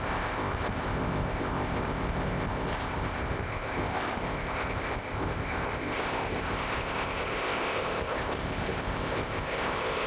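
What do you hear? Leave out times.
Wind rushing over the microphone of a camera riding on a flying RC wing, with the faint steady whine of the wing's motor and propeller underneath, its pitch shifting a little as the plane manoeuvres.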